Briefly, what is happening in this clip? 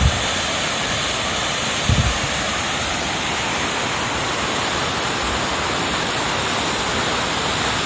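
Steady rush of the Katsura River in flood, swollen with muddy water after heavy rain and running fast past the bridge.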